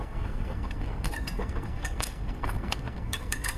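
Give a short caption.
Close-miked biting and chewing of red ring-shaped sausages (quanquan chang): a dense, irregular run of wet mouth clicks and small snaps as the sausage skin is bitten and chewed.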